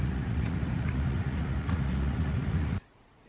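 Steady low rumble of car cabin noise with a few faint clicks, which cuts off abruptly about two and a half seconds in, leaving a faint hush.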